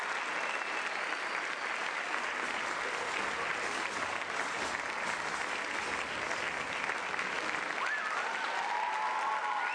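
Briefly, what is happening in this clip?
Audience applauding steadily.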